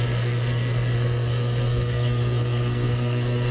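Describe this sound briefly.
Motorcycle engine running steadily while riding, with wind and road noise, heard from a camera mounted on the bike.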